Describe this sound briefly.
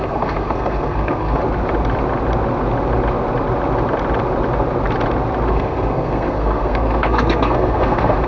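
Off-road vehicle crawling along a wet dirt trail.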